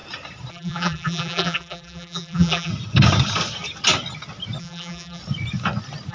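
Irregular clicking and knocking from a bullock cart heavily loaded with paddy straw as the bullocks pull it, with a sharp knock about three seconds in.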